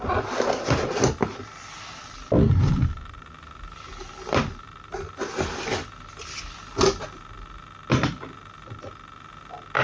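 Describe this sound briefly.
Unboxing handling noise: a cardboard box and its cardboard insert rustling and scraping, with irregular knocks and clicks as a plastic irrigation controller, its wires, a plastic valve and accessories are lifted out and set down on a cutting mat.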